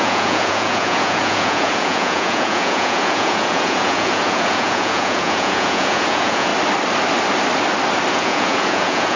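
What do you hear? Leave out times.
Shallow river rapids rushing over rocks: a steady, unbroken rush of white water.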